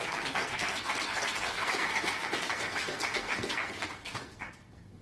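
Audience applause, many hands clapping, dying away over the last second or so.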